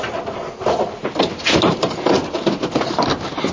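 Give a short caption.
A scattering of light knocks and clicks from hands handling a tumble dryer's sheet-metal cabinet, drum and rear panel during reassembly.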